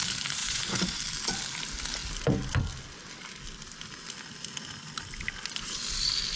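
Bratwurst and eggs sizzling in a frying pan on a camp stove, a steady hiss, with a few short knocks about two to three seconds in.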